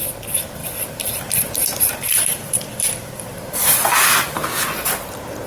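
Small metallic clicks and ticks as a diesel injector's nozzle retaining nut is unscrewed by hand from the injector body. About three and a half seconds in, a short scraping rustle as the nut is set down on cardboard, with a few more light clicks near the end.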